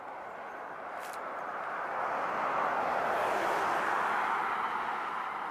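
A motor vehicle passing: a steady rushing noise that builds to a peak about halfway through and then slowly fades.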